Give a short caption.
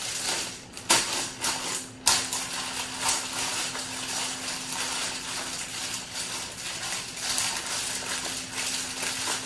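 Plastic zip-top storage bag crinkling and rustling continuously as marinated chicken wings are squeezed and massaged around inside it, with a steady low hum underneath.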